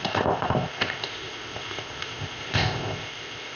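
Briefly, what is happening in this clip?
A hammer striking a punch against a round steel planetary axle hub part clamped at the bench gives sharp metal blows.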